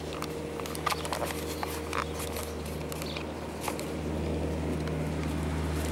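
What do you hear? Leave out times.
Outdoor ambience.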